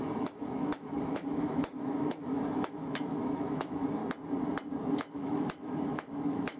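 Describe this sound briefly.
Hammer blows on a handled blacksmith's chisel set on red-hot steel over an anvil.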